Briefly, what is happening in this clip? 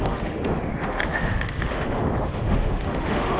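Mountain bike ridden fast downhill on a wet dirt trail: wind buffeting the helmet camera's microphone over tyre noise, with frequent knocks and rattles from the bike over bumps.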